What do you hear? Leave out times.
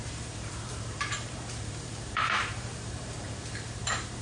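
A few scattered clinks and knocks of kitchen utensils and dishes, about five in all.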